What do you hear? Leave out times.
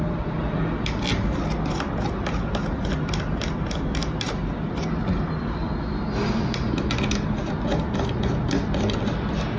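Small thumb screws being placed and turned by hand through a stacked adapter circuit board into a hard drive: a quiet string of clicks and light scraping.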